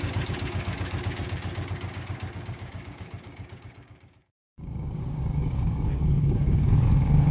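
Small boat engine chugging with a rapid, even beat, fading away over about four seconds and then cutting off; after a brief silence a steady low rumble rises.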